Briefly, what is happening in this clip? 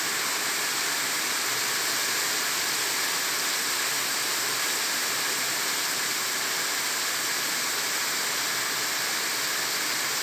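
Heavy rain.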